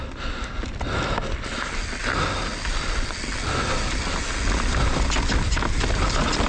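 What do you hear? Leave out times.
Mountain bike ridden on a dirt trail, heard from an action camera on the rider: tyre noise over dirt and rock, the bike rattling, and wind on the microphone.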